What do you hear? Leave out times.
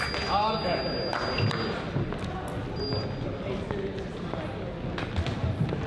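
Indistinct voices and scattered thuds and knocks, echoing in a large sports hall.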